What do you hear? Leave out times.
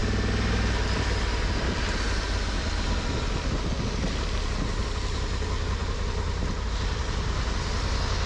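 Honda Africa Twin CRF1100L's parallel-twin engine running as the motorcycle rides along a wet road, under a heavy low rumble of wind on the microphone and tyre hiss.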